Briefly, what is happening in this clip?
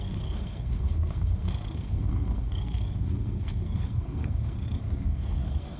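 Long-haired tabby cat purring steadily while being stroked.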